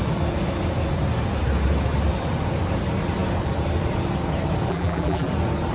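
City street ambience: a steady low rumble of traffic, swelling briefly about one to two seconds in.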